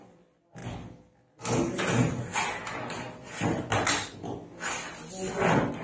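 Stiff cardboard panels being flexed, slid and slotted together: uneven scraping and rustling with soft knocks. A brief near-silent gap comes about a second in.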